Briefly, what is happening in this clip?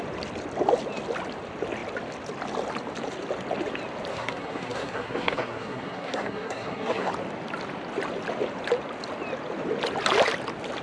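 Small waves lapping and splashing against a fishing kayak's hull in irregular little slaps.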